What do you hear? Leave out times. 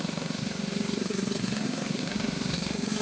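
Briggs & Stratton Model 8 single-cylinder engine on a 1950s David Bradley walk-behind tractor, running continuously while the tractor is driven along, its pitch wavering slightly.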